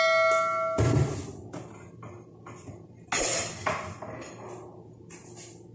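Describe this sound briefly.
Kitchenware being handled on a counter: a series of knocks and clatters.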